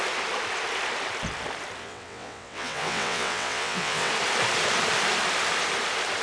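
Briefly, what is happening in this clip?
Small sea waves washing in.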